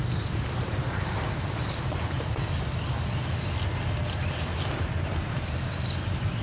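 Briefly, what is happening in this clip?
Outdoor ambience: a steady low hum under many short, high chirps, scattered irregularly.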